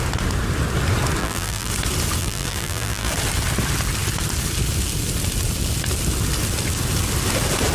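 Butter-marinated lobster tails sizzling on a small charcoal grill: a steady hiss that sets in about one and a half seconds in, with scattered sharp pops and crackles.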